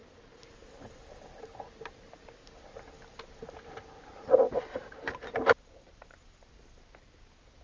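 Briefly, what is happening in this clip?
Underwater ambience picked up through a submerged camera's housing: scattered faint clicks and crackles over a low steady hum.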